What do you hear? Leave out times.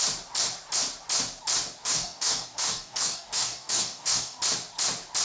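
Crossrope jump rope's cable slapping the floor on each turn.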